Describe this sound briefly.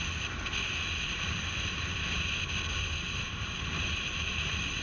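Suzuki Bandit 1250S motorcycle cruising at a steady speed. Wind noise buffets the microphone over the steady running of the inline-four engine, with no rise or fall in revs.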